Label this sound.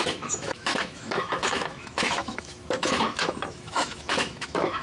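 woodworking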